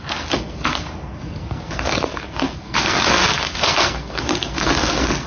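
Plastic grocery packets crinkling and rustling as they are rummaged through and pulled out of a cloth shopping bag, louder from about three seconds in.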